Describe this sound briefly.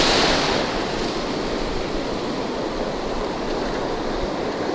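Ocean surf washing onto a beach, with wind on the microphone.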